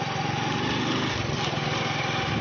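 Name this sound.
motorcycle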